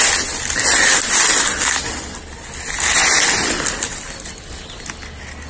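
Dry fallen leaves crunching and rustling underfoot: four crunchy steps about a second apart, then quieter rustling.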